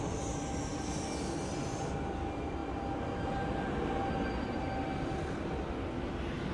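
Sydney Trains C-set double-deck electric train pulling out of the station, its carriages rolling past with a steady rumble and a whine held at a few fixed pitches. A high whine falls in pitch and stops about one and a half seconds in.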